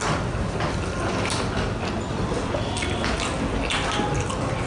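Close-up wet eating sounds of people chewing steamed momos dipped in chutney: soft squishing and chewing broken by sharp mouth clicks and smacks, the loudest about one and a half seconds in and again near the end.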